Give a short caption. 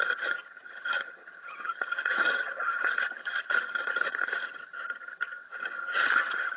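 Handling noise from a hand-held camera: scraping and rubbing on its casing with scattered clicks and knocks.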